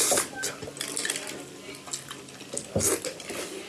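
Close-up mukbang eating sounds: wet slurping, sucking and smacking while eating sauce-covered crab legs and shrimp, loudest at the start and again about three seconds in, with small clicks between.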